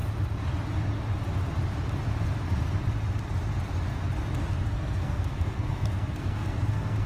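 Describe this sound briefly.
Pulling pickup truck's engine idling with a steady, loud low rumble.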